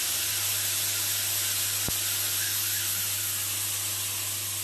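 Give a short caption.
Steam from a Gebhardt steam generator hissing as it is blown through a lance into the bung hole of an oak barrique barrel.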